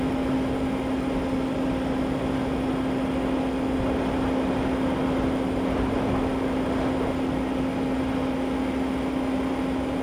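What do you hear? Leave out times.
Steady machine hum at one constant pitch over a broad rushing noise.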